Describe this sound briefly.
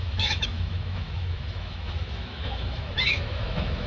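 Outdoor ambience.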